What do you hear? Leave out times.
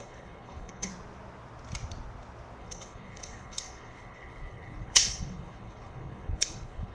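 Miniature toy pistol being handled, its small metal parts giving irregular light clicks and taps.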